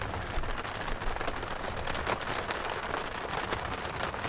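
Heavy rain drumming loudly on a teardrop camper's roof, heard from inside, a dense patter of countless drops. A low rumble swells under it about a second in and fades by two seconds.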